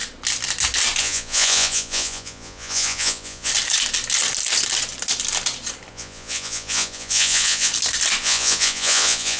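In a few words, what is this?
foil wrapper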